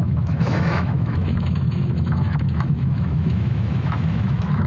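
ESA scientists' sonification of Earth's magnetic field during the Laschamp geomagnetic reversal: a loud, steady deep rumble, with brief noisy flares higher up, the strongest about half a second in.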